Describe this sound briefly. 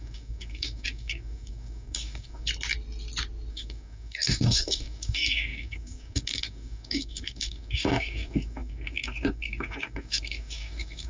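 Fingernails picking at and peeling copper foil tape and adhesive pull tabs off a phone's metal midframe.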